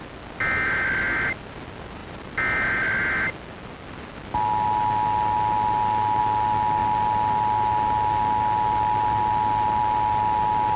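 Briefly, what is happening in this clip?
Emergency Alert System SAME header.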